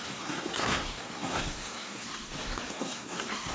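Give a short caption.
Irregular rustling and crunching in dry leaves and brush, footstep-like.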